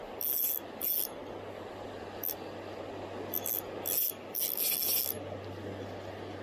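Shimano Stradic FL 1000 spinning reel being cranked while a hooked fish pulls on the bent rod, its mechanism sounding in about six short, high-pitched bursts over a steady background hiss.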